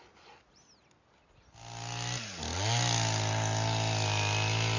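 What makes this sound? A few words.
chainsaw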